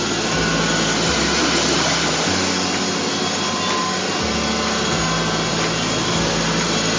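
Baker Products 3650E horizontal band sawmill running, its band blade cutting steadily through a log.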